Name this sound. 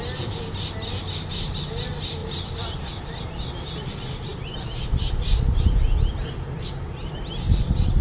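bird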